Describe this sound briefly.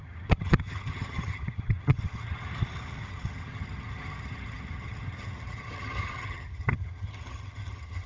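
Snowboard sliding and scraping over packed, tracked snow, a continuous hiss broken by several sharp knocks and thuds as it rides over bumps.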